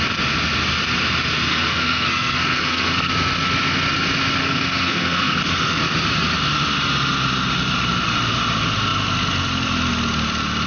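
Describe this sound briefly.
Motorcycle engine running under way, with steady wind and road noise.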